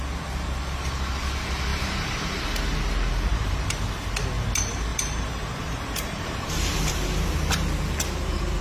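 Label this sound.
oil mill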